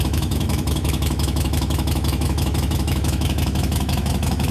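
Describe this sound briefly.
Harley-Davidson Sportster's air-cooled 45-degree V-twin running loud and throaty through Vance & Hines slip-on mufflers.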